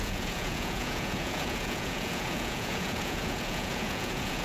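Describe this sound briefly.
Rain pelting a moving car's roof and windshield, mixed with tyres hissing through water on the road and the engine running low underneath.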